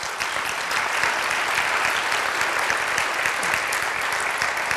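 Audience applauding, building over the first second and easing slightly near the end.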